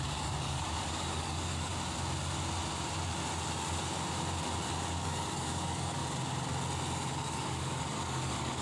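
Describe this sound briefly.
Several tractor diesel engines running together.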